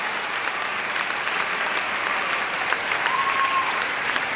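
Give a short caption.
Audience applauding, with a few scattered cheers.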